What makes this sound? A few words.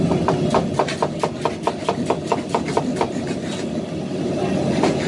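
knife chopping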